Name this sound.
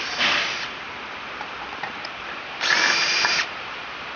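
power drill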